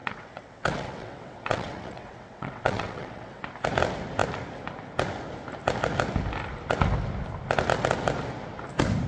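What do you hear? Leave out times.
Aerial firework shells bursting in a display.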